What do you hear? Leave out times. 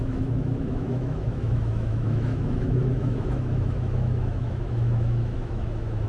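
Saen Saep canal express boat's diesel engine running with a steady low hum.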